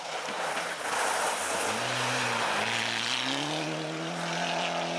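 Mitsubishi Lancer rally car at full speed on a snow stage, with a hiss of tyres and thrown snow as it comes past. Its engine note dips briefly about one and a half seconds in, then rises steadily as it accelerates away.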